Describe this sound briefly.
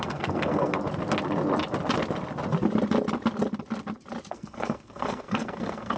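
Hand-cranked plastic salad spinner being turned fast: a steady whir from the crank gears and spinning basket, with lots of small clicks and rattles, spinning washed salad greens dry.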